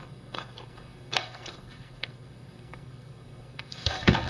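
Light clicks and taps of small parts being handled on a wooden workbench, then a louder cluster of knocks and rattles near the end as a small cardboard box holding a plastic grease bottle is set down.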